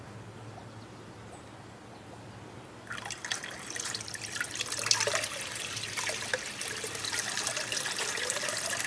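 Water starts spilling over the lip of a DIY waterfall weir, a plastic bin, and splashing into a container pond about three seconds in. It is a trickling splash that grows louder as the flow builds.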